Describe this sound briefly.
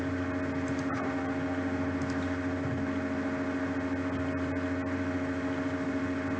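Steady electrical or machine hum with several fixed tones, the background room tone of a computer screen recording.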